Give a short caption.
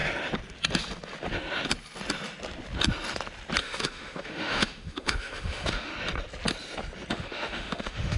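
A person running over gravelly desert ground through dry grass and brush: an irregular run of quick, crunching footsteps.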